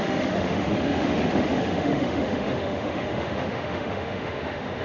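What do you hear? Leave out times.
Diesel-hauled train passing.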